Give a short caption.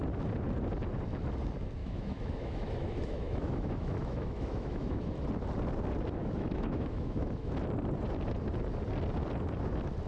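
Steady rush of wind on the microphone over the running noise of a Mumbai suburban electric local train, heard from its open doorway at speed.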